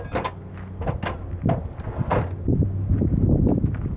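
A run of irregular knocks and clicks of uneven loudness over a steady low hum.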